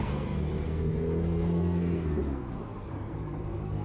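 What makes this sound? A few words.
bus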